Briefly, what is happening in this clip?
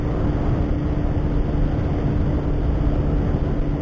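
Yamaha Factor 150's single-cylinder four-stroke engine held at high revs near its top speed of about 145 km/h, under heavy wind rush on the microphone.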